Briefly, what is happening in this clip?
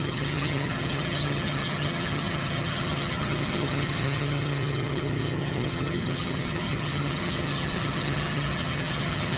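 Single-cylinder four-stroke Briggs & Stratton Animal kart engine running hard under race speed, heard from onboard the caged dirt champ kart.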